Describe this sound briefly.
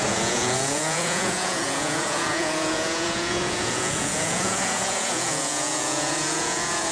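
Several racing kart engines revving as the karts pass on a wet track, their pitches rising and falling and overlapping, over a steady hiss of spray from the wet track.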